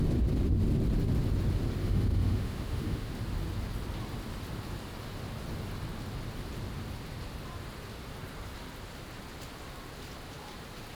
基隆火車站, Keelung City - Thunderstorms
Thunderstorms
Binaural recordings
Sony PCM D100+ Soundman OKM II
Keelung City, Taiwan, 18 July